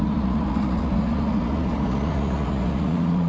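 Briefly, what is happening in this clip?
Straight-piped Caterpillar diesel in a 1962 Peterbilt truck running on the road.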